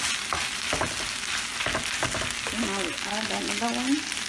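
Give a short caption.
Corned beef and shredded cabbage sizzling in a frying pan as a wooden spatula stirs and scrapes through it, with frequent taps of the spatula against the pan.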